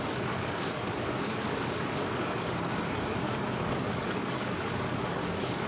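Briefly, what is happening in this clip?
A blackboard duster rubbing chalk off a chalkboard in short strokes, faint under a steady high-pitched trill and hiss.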